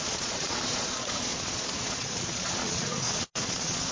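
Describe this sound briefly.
Skewered barbecue meat sizzling on a charcoal grill: a steady hiss with faint crackles, broken by two brief dropouts in the sound.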